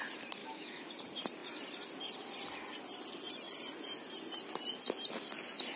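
Outdoor ambience of insects keeping up a steady high-pitched drone, with birds chirping repeatedly, busier in the second half, and a few faint clicks.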